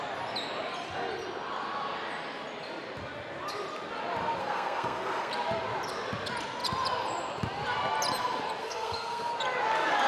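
Live basketball game in a gym: crowd chatter and shouts echoing in the hall, the ball bouncing on the hardwood, and short high sneaker squeaks on the court floor.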